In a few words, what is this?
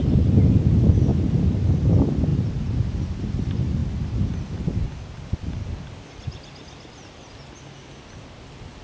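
rumble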